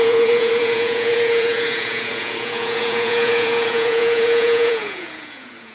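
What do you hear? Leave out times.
Bissell PowerTrak Revolution upright vacuum running with a fairly loud, steady motor whine.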